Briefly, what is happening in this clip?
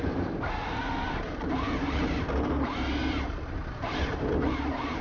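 Arrma Infraction 6S RC drift truck's brushless electric motor whining in repeated bursts of throttle, its pitch rising and falling, with tyre noise on asphalt, heard from a camera mounted on the truck.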